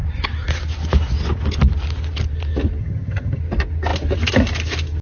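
Irregular sharp clicks and knocks, the loudest about two seconds in, over a low steady rumble; the sound cuts off suddenly near the end.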